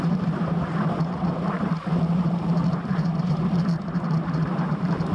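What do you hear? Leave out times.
Wind rushing and buffeting over the microphone of a handlebar-mounted action camera on a moving road bike, loud and gusting, with a steady low hum underneath.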